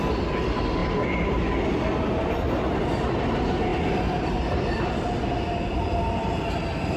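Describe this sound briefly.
New York City Subway R142A train pulling out of the station and picking up speed.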